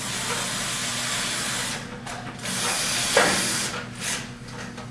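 Cordless drill/driver driving a screw into the sheet-metal fixture channel to mount a ballast: a steady run of about two seconds, a short pause, then a second, shorter run about three seconds in.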